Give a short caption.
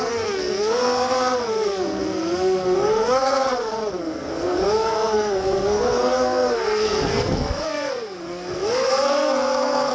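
FPV racing quadcopter's brushless motors and propellers, recorded onboard, whining with a pitch that rises and falls with the throttle.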